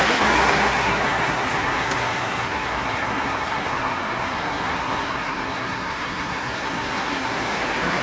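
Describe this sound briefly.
Steady road traffic noise, rising and falling as vehicles pass, with the rumble of an approaching train.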